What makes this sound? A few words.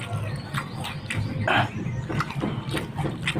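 rooster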